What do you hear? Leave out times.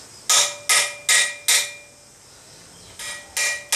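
Hand hammer striking a hot chisel held on a red-hot steel tong blank on the anvil, cutting the split line for the bolt jaw. The blows come in quick clusters of three to six, with short pauses between, and each blow rings metallically.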